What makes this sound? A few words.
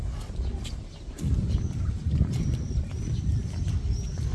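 wind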